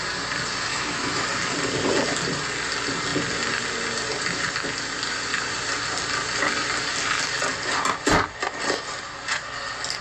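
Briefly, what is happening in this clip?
Steady rain noise.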